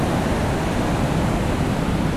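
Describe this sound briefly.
Sea surf and rain on a beach, making a steady, even rushing noise.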